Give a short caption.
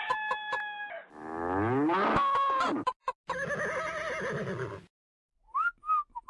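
Farm animal calls, including a cow mooing.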